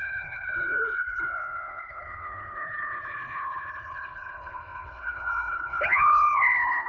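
A siren's long wail, one smooth tone slowly falling in pitch. About six seconds in, a puppy joins with a loud howl that rises and then falls.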